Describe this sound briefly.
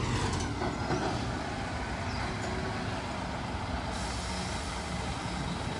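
Scania K360IB coach's rear-mounted diesel engine running steadily as the bus stands in the bay.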